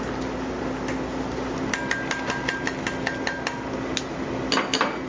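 A cook's metal utensil striking a hard cooking surface in a quick, even run of about ten strikes, some five a second, with a faint metallic ring, followed by a few louder scattered knocks near the end.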